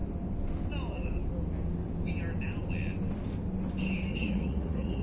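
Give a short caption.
City bus engine and drivetrain heard from inside the cabin.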